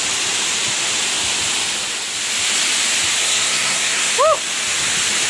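Mantawila waterfall rushing steadily, an even hiss of falling water. Near the end there is one short voiced call.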